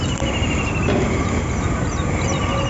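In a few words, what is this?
outdoor ambience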